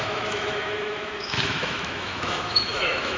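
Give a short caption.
Basketballs bouncing on a hardwood gym floor, a string of short thuds, with people talking and calling out over them throughout.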